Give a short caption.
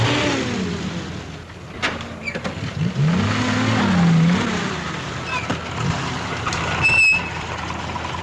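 A motor vehicle's engine running.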